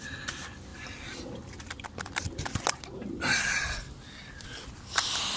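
A phone being handled right against its microphone: a quick run of clicks and knocks about halfway through, then rustling as it is picked up and rubbed against clothing near the end.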